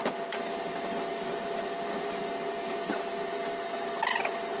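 Sharp metallic clicks and a brief clatter of small metal parts from hands working at a Volkswagen Beetle's steering column wiring, over a steady electric hum: two clicks in the first second, a faint one midway, and a clatter about four seconds in.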